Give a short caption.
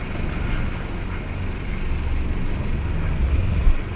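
Helicopter hovering.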